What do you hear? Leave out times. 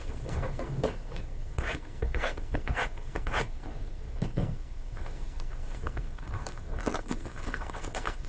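Hands tearing open a sealed Topps Museum Collection cardboard pack box and handling the foil-wrapped card pack inside: a run of irregular rips, crinkles and small clicks.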